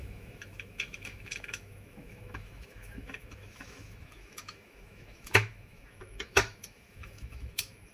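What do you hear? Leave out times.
Hand screwdriver driving small screws through a graphics card's circuit board into its cooler, making scattered light clicks and ticks of the bit on the screw heads.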